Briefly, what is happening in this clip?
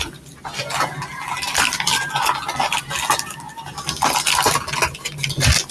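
Light crinkles, crackles and taps of a toy blind-bag packet being handled and pulled at by hand, scattered and irregular.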